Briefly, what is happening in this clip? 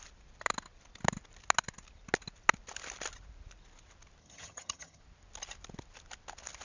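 Dry leaf litter and twigs crackling and rustling in irregular bursts as hands work on the forest floor setting a snare trap.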